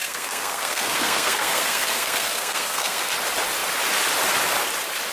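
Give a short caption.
Ocean surf.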